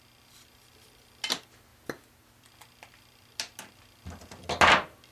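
Small hand tools being handled and set down on a workbench: a few sharp clicks and taps, then a louder clatter near the end.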